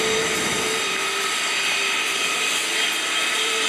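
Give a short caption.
Aero L-39 Albatros jet engines running at taxi power as the jets roll past on the ground: a steady high-pitched turbine whine, several tones together, over a loud rushing hiss.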